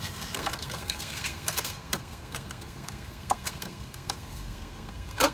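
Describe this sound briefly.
Black plastic milk crate being tilted and handled by hand, giving scattered light clicks and knocks of hard plastic.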